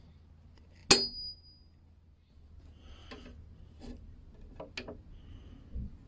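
A sharp metallic clink that rings briefly, about a second in, then several lighter clicks and a soft thud near the end: a chrome-plated butt hinge being handled and laid into its cut recess on a beech door edge.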